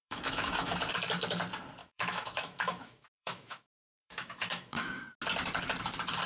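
Typing on a computer keyboard: quick runs of keystrokes in several bursts, broken by short silent pauses.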